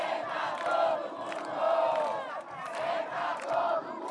Congresso Nacional - Manifestações
Popular manifestation in front of the brazilian congress.
Federal District, Brazil, 20 June 2013